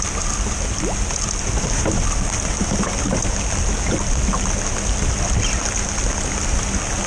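Small waves lapping and knocking against the hull of a small boat, with scattered light splashes over a steady low rumble and a high hiss.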